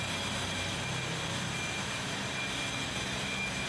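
Engine of heavy machinery running steadily: a low, even hum with a thin steady high whine above it.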